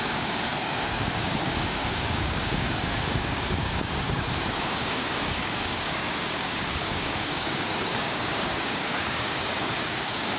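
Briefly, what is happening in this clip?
Waterfall pouring over a broad rock ledge in several channels: a loud, steady rush of falling water.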